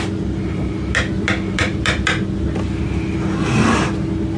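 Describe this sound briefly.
A kitchen knife trimming excess raw pastry around a tart tin: two brief scraping rustles of the blade through the dough and a series of sharp clicks and taps of the knife in two quick clusters.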